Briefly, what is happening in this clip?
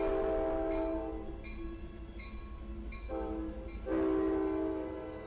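Amtrak California passenger train passing close by, its horn sounding two long chord blasts.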